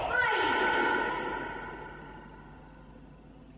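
A woman's voice through a handheld microphone: a drawn-out word whose pitch falls, trailing away over about two seconds into quiet room tone.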